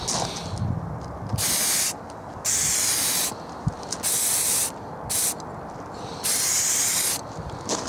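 Aerosol spray paint can spraying a metal bracket in about five short hissing bursts, each half a second to a second long, with brief pauses between.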